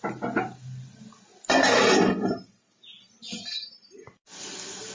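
Aluminium pot lid clinking and clattering against the pot, loudest about two seconds in. Near the end a steady sizzle starts: onions, garlic and chillies frying in oil.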